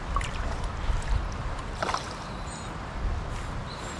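Hooked brown trout splashing at the surface while being played on a fly rod, two short sharp splashes about half a second and two seconds in, over a low steady rumble. A few short high chirps sound near the end.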